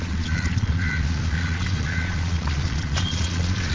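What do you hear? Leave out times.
Wind buffeting the microphone in a steady low rumble, over small splashes and sloshes of water and mud as rice seedlings are pushed by hand into a flooded paddy.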